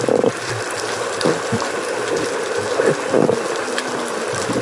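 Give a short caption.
Underwater ambience: a steady, muffled rush of water.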